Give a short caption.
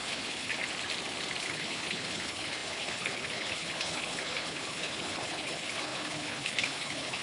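Steady splashing and trickling of water churned up by a small electric boat's trolling-motor propeller and wake, with scattered small splashes.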